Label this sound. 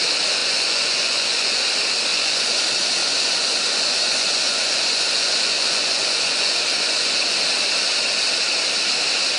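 waterfall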